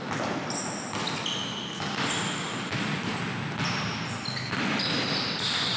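Basketball bouncing on a hardwood court about once a second as it is dribbled, with sneakers squeaking on the floor.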